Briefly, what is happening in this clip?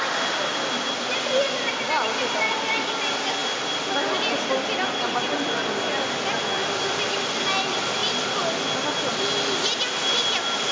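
Steady rushing background noise of a waiting hall, with indistinct voices in it and a thin, steady high-pitched whine.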